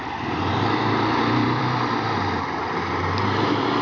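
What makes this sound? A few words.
ATV engine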